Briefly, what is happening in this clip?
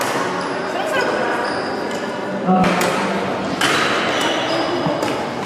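Badminton rackets striking shuttlecocks in rallies.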